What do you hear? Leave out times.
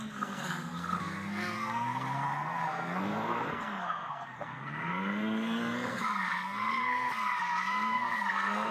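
Cars drifting: tyres squealing without a break while the engines rev up and down over and over as the throttle is worked through the slides.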